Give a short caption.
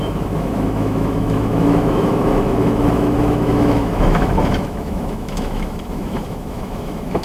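Car driving, heard from inside the cabin: engine hum and road noise.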